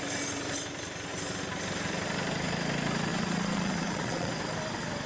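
A motor vehicle engine idling with a steady low throb. A humming tone swells about two seconds in and fades near the end.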